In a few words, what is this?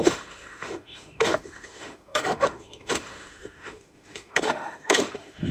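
wok spatula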